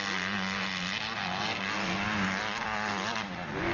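Motocross bike engine revving on track, its pitch rising and falling with the throttle.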